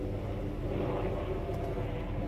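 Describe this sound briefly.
A vehicle engine running steadily: an even low rumble with a constant hum.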